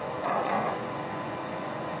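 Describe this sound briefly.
Diesel engines of a John Deere 750K crawler dozer and a Deere 200D excavator running steadily while they work dirt, a continuous drone with a faint steady whine.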